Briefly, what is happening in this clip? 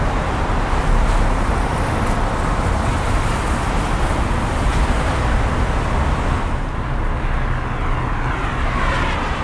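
Steady outdoor street noise of passing traffic, a continuous low rumble. One louder vehicle passes by late on, its sound sweeping in pitch as it goes.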